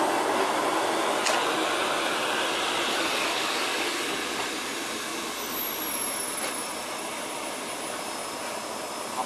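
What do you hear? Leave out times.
Radio-controlled model jet taxiing.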